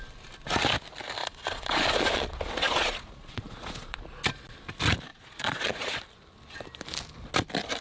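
Steel shovel blade digging into dry topsoil and red clay: repeated scraping, crunching strokes into the ground, with a sharp knock now and then as the blade strikes clods and stones.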